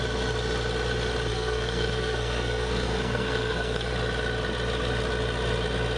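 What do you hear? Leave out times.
Borewell drilling rig running steadily: a continuous engine drone with a steady whine over it, unchanging throughout.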